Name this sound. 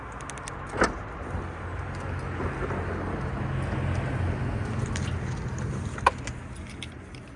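sliding door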